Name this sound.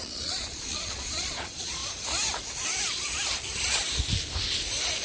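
footsteps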